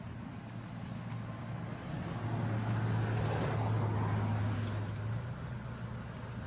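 A motor vehicle passing by: a low engine hum with tyre noise grows louder to a peak about halfway through, then fades away.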